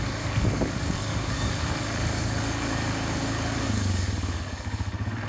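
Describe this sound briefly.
Quad bike engine running steadily under load as it tows a chain harrow over loose soil.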